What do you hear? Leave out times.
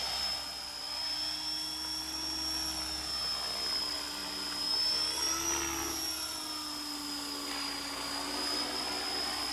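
Align T-Rex 500 radio-controlled electric helicopter with a Scorpion brushless motor in flight: a steady high-pitched whine with the rotor's whir, the pitch briefly rising and falling back several times as it manoeuvres.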